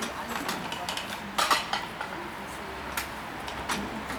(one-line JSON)
{"title": "S-Café Friedenau, Berlin, Deutschland - S-Café Friedenau", "date": "2013-07-19 12:30:00", "description": "the s-café in friedenau (a berlin district) is located near the rails of the s-bahn, so you hear the train passing every 10 minutes. people are chatting and drinking coffe on the litte square in front of the station.", "latitude": "52.47", "longitude": "13.34", "altitude": "48", "timezone": "Europe/Berlin"}